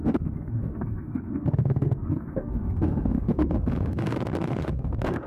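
Muffled underwater rumble of seawater moving against a phone held under the surface, with scattered knocks from handling. A brief hiss comes about four seconds in.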